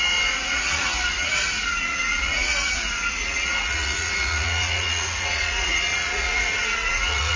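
Small four-channel RC helicopter hovering, its electric motor and rotor giving a steady high whine whose pitch wavers gently as the flight is trimmed. A low rumble swells twice, midway and near the end.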